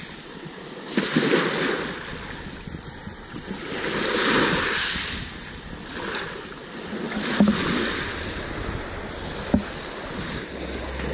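Small waves breaking and washing up and back over a pebble beach, the rush swelling and ebbing about every three seconds, with a few short sharp knocks.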